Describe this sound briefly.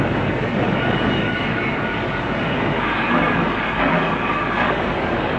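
Steel mill machinery noise.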